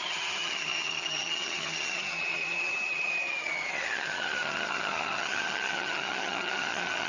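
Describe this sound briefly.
2000 W corded electric chainsaw with a 12-inch bar running while cutting through a log. Its motor whine sinks in pitch as the cut loads it and climbs again as the load eases, several times over.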